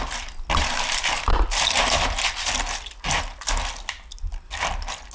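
A hand swishing dried glass noodles around in water in a plastic basin: irregular sloshing and rustling of the stiff strands, with one louder knock about a second in.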